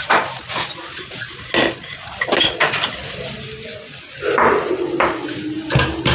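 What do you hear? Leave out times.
Glass bangles clinking and hands patting and pressing naan dough on a floured marble worktop: a string of sharp, irregular clicks and taps.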